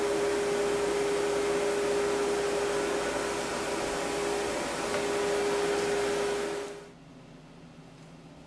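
Dog-grooming dryer blowing air steadily with a constant motor hum, stopping suddenly about seven seconds in; then only quiet room tone.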